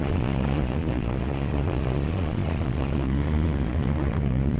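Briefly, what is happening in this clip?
Harley-Davidson Electra Glide's V-twin engine running steadily at cruising speed, with wind buffeting the microphone.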